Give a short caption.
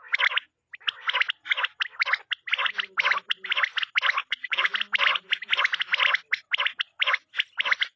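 Common quail calling in fast, dense runs of short rattling notes.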